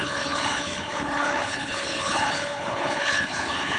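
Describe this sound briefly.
Align T-Rex 600 Nitro radio-controlled helicopter in aerobatic flight: its nitro glow engine and rotors whine steadily, the pitch swooping up and down again and again as the engine loads and unloads through the manoeuvres.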